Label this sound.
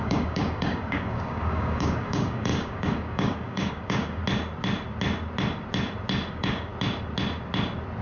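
hammer on anvil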